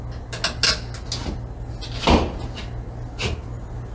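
A few scattered knocks and clicks from a bus bar and heavy battery cables being handled against the wall, the loudest about two seconds in, over a steady low hum.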